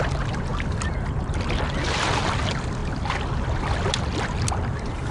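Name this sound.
water lapping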